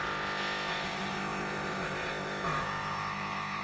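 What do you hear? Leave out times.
Air compressor motor running with a steady, unchanging hum.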